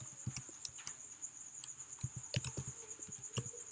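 Typing on a computer keyboard: quiet, irregular keystrokes as an email address is entered.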